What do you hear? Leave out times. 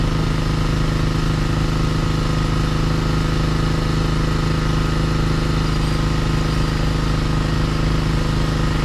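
Small engine of a LUKAS hydraulic rescue-tool power unit running at a steady speed, driving the pump for the hydraulic cutter, with a constant low hum.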